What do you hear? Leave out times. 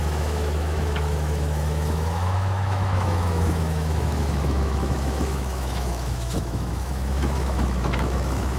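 Bobcat 773 skid-steer loader's diesel engine running as the machine drives and turns on dirt, its pitch shifting up and down with throttle and load.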